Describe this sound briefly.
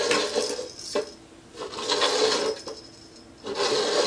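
Upside-down plastic cups slid and shuffled across a tile floor by hand.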